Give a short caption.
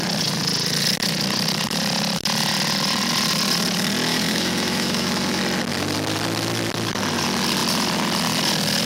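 Small off-road vehicle engine running loud and steady as it drives a rough trail.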